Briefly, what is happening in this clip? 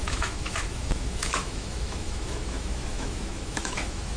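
Computer keyboard typing: irregular key presses in two short flurries, fairly quiet.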